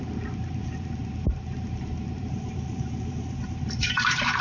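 Water pouring from a plastic gallon jug into a stainless steel measuring cup. A single low thump comes about one and a half seconds in, and a short, noisy burst near the end.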